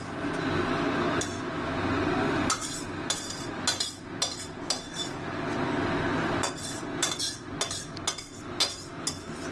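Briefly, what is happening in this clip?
Metal utensil knocking and scraping against a steel pan and bowl as the cooked brinjal and poppy seed curry is scooped out to serve.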